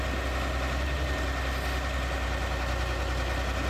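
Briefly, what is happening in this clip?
Caterpillar E120 hydraulic excavator's diesel engine running steadily, a low, even drone, while the machine digs.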